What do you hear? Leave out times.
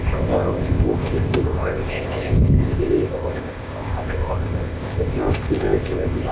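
Mixed chatter of a small group of people close by, over the low, steady idle of a coach's engine.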